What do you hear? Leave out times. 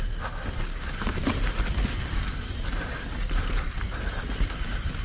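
Hardtail mountain bike descending a dirt singletrack: tyres rolling over dirt and leaves, the bike rattling over rough ground, with wind on the microphone.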